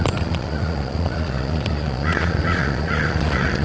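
A crow cawing five times in a row, about two caws a second, starting about halfway through, over a steady high insect trill.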